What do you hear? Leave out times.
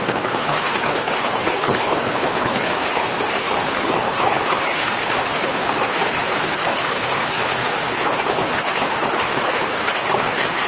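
A very long string of firecrackers (a Curaçao pagara) going off without a break: a dense, rapid crackle of small bangs that never lets up.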